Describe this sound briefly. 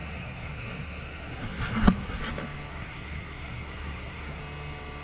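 Steady drone of the boat's engine.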